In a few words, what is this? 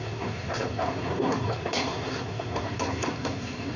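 cooking utensils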